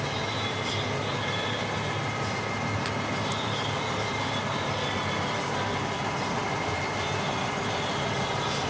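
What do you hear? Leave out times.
Aircraft tow tractor's engine running steadily as it tows a heavy aircraft, a continuous low drone with a thin steady high whine above it.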